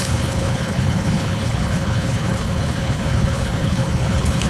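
Steady low rumble with a faint steady hum, and a couple of small water splashes near the end.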